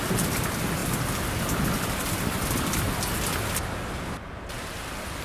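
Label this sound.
rain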